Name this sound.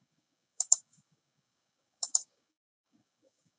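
computer mouse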